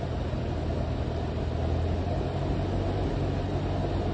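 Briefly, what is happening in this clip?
Light aircraft's engine and propeller droning steadily inside the cabin.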